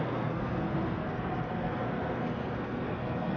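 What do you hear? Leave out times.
Steel roller coaster train running along its track, a steady loud rumble echoing through a large enclosed hall.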